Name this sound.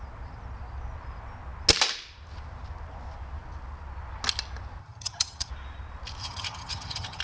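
air rifle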